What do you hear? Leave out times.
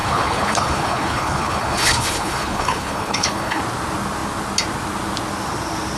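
Scattered light metallic clicks and ticks as lug nuts are handled and threaded by hand onto the studs of a wheel spacer bolted to a brake rotor.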